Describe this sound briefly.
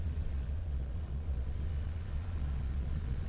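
BMW R1250 GS boxer-twin engine running steadily on the move, heard as a low rumble with wind and road noise.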